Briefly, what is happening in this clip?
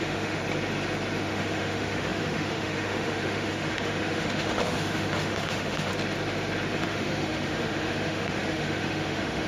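Steady hum with an even rushing hiss of water and bubbles from a running Red Sea Max 130D all-in-one reef aquarium.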